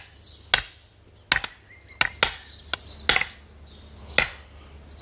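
A hammer striking the back of a metal splitting tool set into an upright log: about eight sharp blows at an uneven pace, driving the tool down to split the wood.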